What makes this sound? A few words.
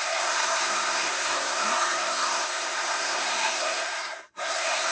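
chainsaw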